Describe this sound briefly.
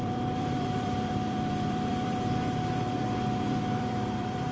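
Steady running noise heard from inside a moving electric train.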